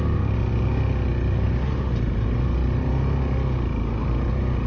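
Motorcycle engine running steadily close by, its pitch wavering slightly, over a steady hiss.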